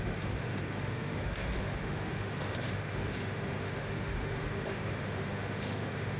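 Spoon and fork clicking and scraping lightly against a ceramic plate, a few sparse ticks spread over several seconds, over a faint steady hum.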